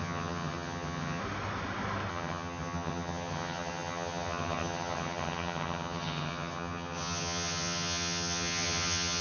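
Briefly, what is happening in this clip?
Steady road traffic noise with a low engine hum running throughout.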